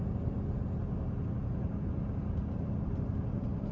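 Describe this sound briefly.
City bus engine running with road and tyre noise, heard from inside the passenger cabin. The engine note rises and falls gently as the bus slows and pulls away.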